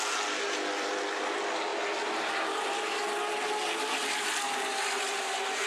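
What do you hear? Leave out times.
Several super truck race engines running hard together as the pack laps the oval. Several engine notes sound at once.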